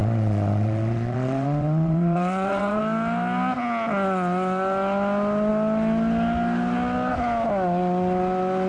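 Modified car accelerating away, its engine note climbing steadily, then dropping sharply about three and a half seconds in and again about seven and a half seconds in as it shifts up through the gears. The engine note falls away near the end.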